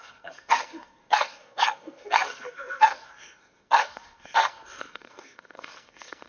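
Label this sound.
dog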